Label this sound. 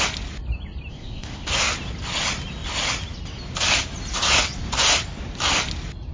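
hoe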